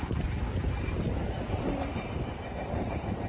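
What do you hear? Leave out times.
Freight train of dark wagons rolling past at close range: a continuous rumble.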